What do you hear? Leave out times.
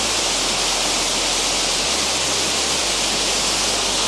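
Steady rushing of a tall waterfall pouring down a stepped rock face into rocky pools.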